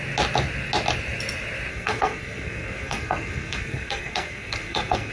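Irregular series of faint clicks from an iPod 4th Gen's click wheel being scrolled and its centre button pressed again and again; the centre button is not working.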